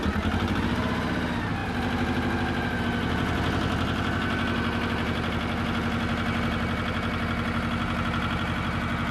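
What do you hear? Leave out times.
Yanmar YM1500 compact tractor's diesel engine idling steadily just after a cold start, having caught right after cranking.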